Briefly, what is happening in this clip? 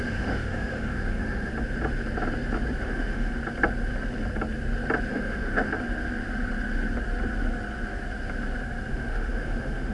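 Engine of the camera's own vehicle running steadily while driving a rutted dirt track, with frequent short knocks and rattles from the bumps.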